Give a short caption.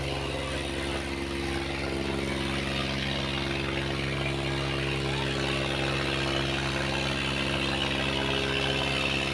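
Eicher 557 tractor's diesel engine running steadily, hitched to a heavy wooden load with chains, over the noise of a large crowd.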